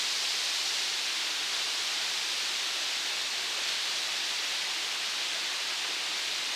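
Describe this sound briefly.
Steady rushing of a shallow rocky stream.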